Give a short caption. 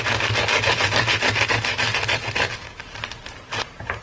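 Serrated bread knife sawing through the crisp crust of a toasted pumpkin-seed roll on a wooden cutting board.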